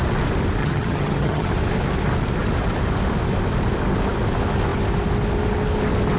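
Wind buffeting the microphone of a camera on a moving 2022 Yamaha Zuma 125 scooter, a steady deep rumble that is the loudest sound. Under it runs the scooter's single-cylinder engine as a faint, steady hum that rises a little near the end.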